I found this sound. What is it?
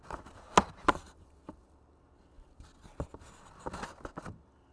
Sound effects > Objects / House appliances
OBJCont-Blue Snowball Microphone, CU Egg Carton, Open, Close Nicholas Judy TDC
An egg carton opening and closing.
Blue-Snowball, egg-carton, foley